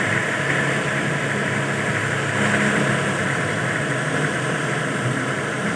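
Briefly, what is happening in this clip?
Nissan forklift's engine running steadily, with no revving.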